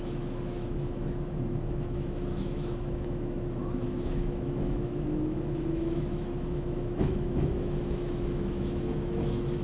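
Cabin noise of a JNR-type electric local train running along: a steady low rumble with a constant hum, faint whines that rise in pitch, and two sharp knocks, one near the middle and one near the end. The train is taken by the uploader to be a 413 series EMU.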